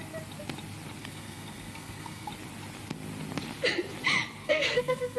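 Several short whining cries that rise and fall in pitch, starting about three and a half seconds in, over the steady hiss of an old film soundtrack.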